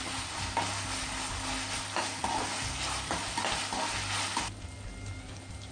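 Shallots and ginger-garlic paste sizzling in hot oil in a kadai, stirred with a metal slotted spatula that clicks and scrapes against the pan several times. This is the sauté stage where the raw smell of the ginger-garlic paste is cooked off. The sizzle drops off abruptly about three-quarters of the way through.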